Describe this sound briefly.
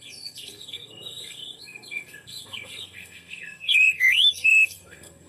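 Oriental magpie-robin singing: varied whistled phrases of quick sweeping notes.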